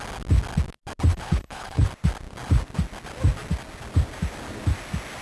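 Recorded human heartbeat: a steady lub-dub double thump about every 0.7 s, roughly 80 beats a minute, growing fainter in the last second or two.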